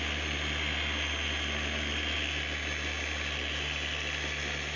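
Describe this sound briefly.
Electric polisher spinning a polishing pad steadily on a plastic headlight lens, working polishing compound in, with a low motor hum and a steady high whine. This is the polishing stage of a headlight restoration.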